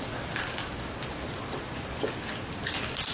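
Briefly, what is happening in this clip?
Boiled crawfish being peeled by hand: shell cracking and squishing, heard as an irregular scatter of sharp clicks and small wet cracks.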